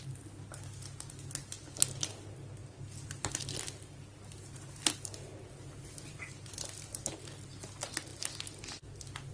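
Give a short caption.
Green slime made from a powder-and-water kit being squeezed and stretched by hand, giving faint sticky crackles and clicks at an uneven pace.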